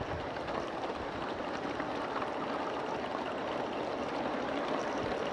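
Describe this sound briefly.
Accucraft live-steam model of a Pennsylvania T1 locomotive running along garden railway track.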